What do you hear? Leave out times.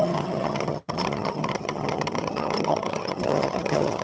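Forklift driving.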